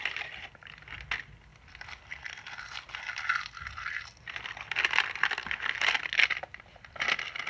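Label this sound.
snack bag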